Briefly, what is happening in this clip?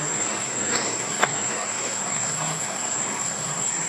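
Insects shrilling steadily in one high, continuous note.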